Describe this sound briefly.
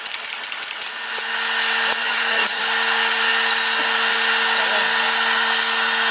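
A CNC hairbrush-making machine running with a fast, even mechanical clatter.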